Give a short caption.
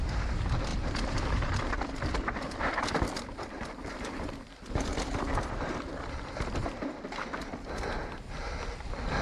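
Mountain bike descending a dirt trail at speed, heard from the rider's camera: wind buffeting the microphone, tyres rumbling over dirt and stones, and a steady clatter of knocks and rattles from the bike.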